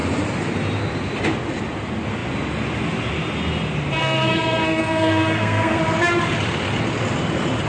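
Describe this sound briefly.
Busy city road traffic: a steady noise of passing vehicles.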